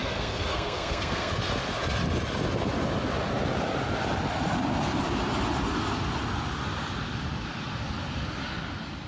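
Turbofan engines of an Embraer regional jet flying low overhead on final approach to land: a loud, steady jet rumble that fades toward the end.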